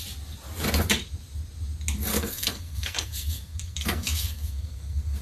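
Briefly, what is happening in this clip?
Pounce wheel being rolled along a paper sign pattern laid on cardboard, its pins perforating the paper.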